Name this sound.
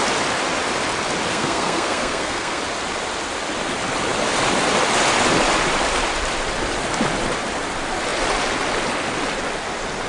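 noise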